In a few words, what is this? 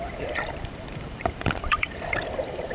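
water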